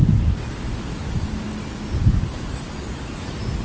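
Wind buffeting the microphone, a low uneven rumble with a few slightly louder gusts.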